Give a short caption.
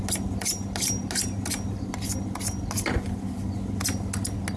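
Hacksaw blade cutting a grey PVC water pipe by hand.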